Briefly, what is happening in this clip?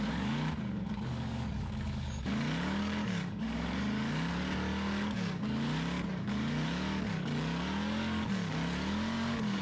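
Lifted Toyota 4Runner's engine revved again and again.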